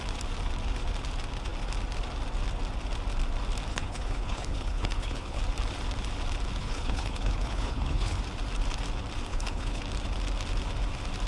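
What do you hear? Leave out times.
Steady road and rain noise inside a 2010 Toyota Camry at highway speed on a rain-soaked interstate: tyres hissing on the wet pavement over a low rumble, with rain hitting the windshield.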